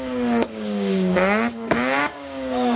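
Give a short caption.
Mazda RX-8's twin-rotor Renesis rotary engine revved repeatedly with quick throttle blips, the pitch shooting up sharply and sinking back each time, with the rotary's high, buzzy exhaust note.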